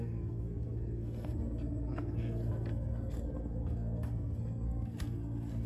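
A steady, low mechanical hum with scattered light clicks.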